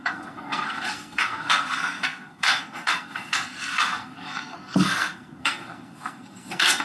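Hockey sticks knocking and scraping on a concrete floor during indoor stick-handling and battling, a string of sharp clacks with a heavier thump about five seconds in.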